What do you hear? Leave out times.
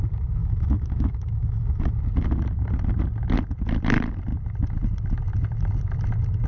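Tyres rolling over a cobblestone road, shaking the mounted camera.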